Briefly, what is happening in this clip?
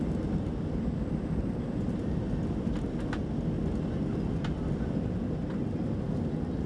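Cabin noise of an Airbus A320-200 on its takeoff roll: the engines at takeoff thrust and the wheels on the runway make a steady, loud low rumble.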